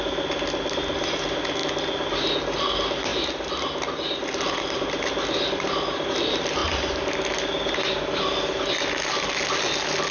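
A small plastic bag of coconut milk being handled and worked open by hand, giving scattered crinkles and small clicks, busiest about three-quarters of the way through, over a steady background hum.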